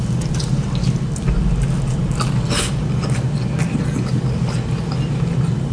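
Close-up chewing of rotisserie chicken: wet mouth smacks and small clicks, irregular and scattered, over a steady low hum.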